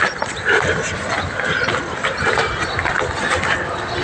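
Slow freight train of empty timber stake wagons rolling in, heard faintly: irregular knocks and clicks from the wheels over rail joints and points, over a low rumble.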